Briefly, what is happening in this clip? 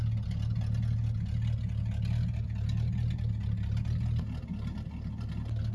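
1979 Oldsmobile Cutlass Supreme engine idling with its mufflers cut off, the open exhaust loud, low and steady.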